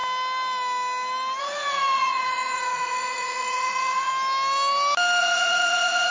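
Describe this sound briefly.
Table-mounted wood router running at high speed, a steady high whine with overtones.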